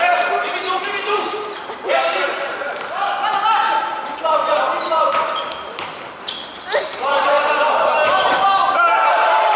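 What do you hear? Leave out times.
Voices shouting and calling in a large, echoing sports hall, with a few sharp thuds of a futsal ball being kicked and bouncing on the wooden court.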